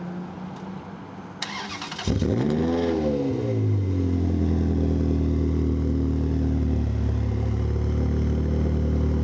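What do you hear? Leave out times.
Ferrari F360 Spider's V8 with an aftermarket sport exhaust.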